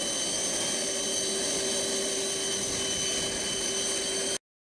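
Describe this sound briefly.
Boeing 747-400 freighter's four jet engines.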